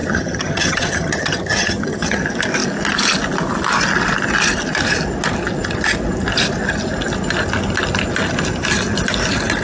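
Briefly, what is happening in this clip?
Meat frying in an aluminium mess tin over a cartridge gas burner: sizzling and crackling over the steady rush of the burner flame.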